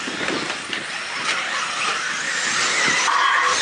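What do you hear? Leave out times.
1/8-scale electric RC buggies racing on a dirt track. Their brushless motors give several brief high-pitched whines as they accelerate, over a steady rush of tyres and noise.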